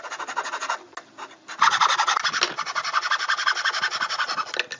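Handsaw cutting through a pine board, rasping stroke after stroke: a short burst of sawing, then after a brief pause a longer run of about three seconds.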